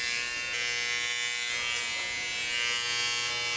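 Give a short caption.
Corded electric hair clippers buzzing steadily as they cut short hair close to the scalp.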